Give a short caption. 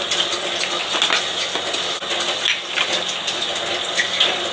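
Kitchen sink work: a bowl and utensils clink and knock against each other.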